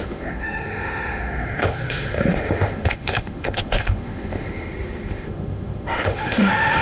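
Gamo Arrow .22 PCP air rifle firing two shots, one about one and a half seconds in and one near the end, each a single sharp report. Between them comes a run of small metallic clicks as the bolt is cycled to load the next pellet.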